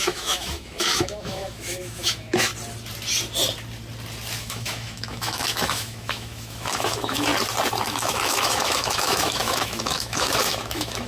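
A few sharp knocks of a plastic scoop in a tub of powder laundry detergent, then a plastic detergent bag crinkling as it is handled. The crinkling is densest in the last few seconds.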